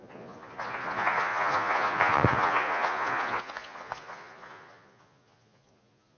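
Audience applause that swells about a second in and dies away a few seconds later.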